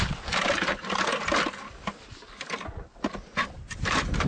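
Footsteps crunching in snow on lake ice, an irregular run of crunches, with wind rumbling on the microphone and fishing gear rattling in a carried plastic bucket.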